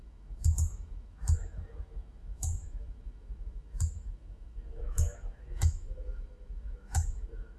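Computer mouse button clicking: about seven faint, separate clicks at irregular intervals while shapes are picked and dragged.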